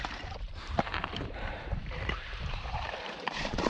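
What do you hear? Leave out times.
Slush and broken ice in a freshly chopped ice hole being stirred and scooped with a long-handled mesh scoop: water sloshing and gurgling, with many short knocks and clinks of ice chunks.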